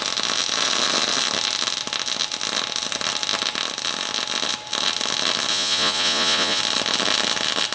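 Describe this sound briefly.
MIG welding arc from an ESAB Rebel EMP 235ic running .035 wire with 90/10 argon/CO2 near spray transfer, at about 29 volts and 260 amps.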